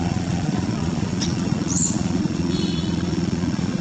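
A motor running steadily with a low, evenly pulsing rumble, with two short high-pitched squeaks about halfway through.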